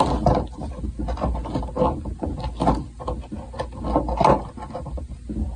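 Scattered light clicks and taps of a hand screwdriver and parts being worked on a Hoover WindTunnel vacuum's plastic housing, with one louder knock about four and a half seconds in.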